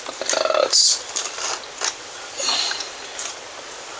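Adhesive seal tape being peeled off a cardboard box flap: a quick crackling rip about half a second in ends in a short, sharp tear about a second in. Scattered small clicks and a faint rustle of the cardboard follow.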